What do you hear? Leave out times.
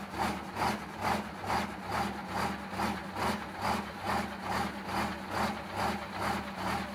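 GM PD4501 Scenicruiser bus's diesel engine idling.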